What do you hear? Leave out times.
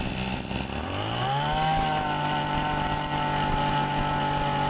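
Small two-stroke Echo 21cc grass trimmer engine idling.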